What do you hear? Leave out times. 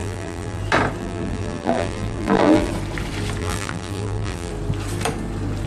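Wooden spatula knocking and scraping against a nonstick frying pan as melting mozzarella and milk are stirred, over a faint steady sizzle. There are about nine sharp knocks at irregular intervals.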